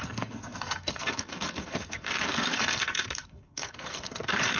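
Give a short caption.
Small hard plastic toys and action figures clattering and rattling against each other as a hand rummages through a cardboard box full of them. The rattling comes in two stretches.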